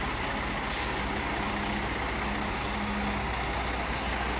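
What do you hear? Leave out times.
Freightliner M2 roll-off truck's Mercedes-Benz diesel engine running steadily.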